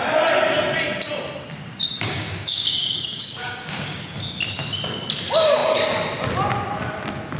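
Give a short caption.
Basketball game in a gymnasium: indistinct voices of players calling out, with the ball bouncing on the hardwood floor, all echoing in the large hall.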